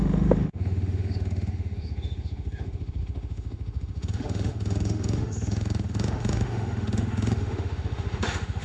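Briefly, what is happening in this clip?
Small outboard motor on an inflatable dinghy running steadily under way, with water and wind noise.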